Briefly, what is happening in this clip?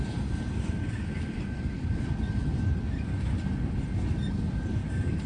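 Intermodal freight train cars rolling past: a steady, heavy rumble and clatter of steel wheels on the rails.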